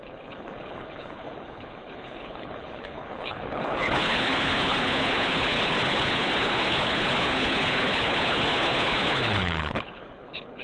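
Airflow rushing over the onboard camera of a Parkzone Radian electric RC glider in flight, then the electric motor and propeller come on about three and a half seconds in: a much louder rushing with a faint steady hum for about six seconds. The hum falls in pitch as the motor winds down, and the loud noise cuts off suddenly, leaving the softer wind rush of gliding.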